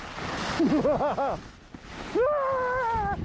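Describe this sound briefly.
Skis scraping and sliding over slushy, icy spring snow, with wind rushing across the microphone.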